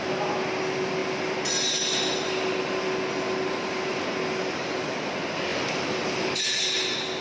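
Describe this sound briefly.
Steady hum of factory machinery running.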